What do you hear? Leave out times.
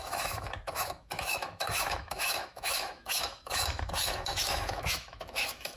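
Plastic packaging bag crinkling and rustling in irregular scrapes, as a hand fits a lampshade's ring onto the lamp's socket.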